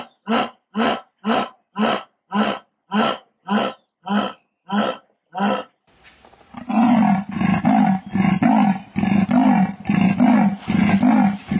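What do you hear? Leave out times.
Jaguar growling and roaring in long, rough snarls.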